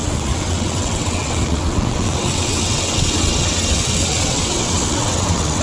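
Wind gusting through banana plants, rustling their large leaves, with an uneven low rumble and a steady hiss.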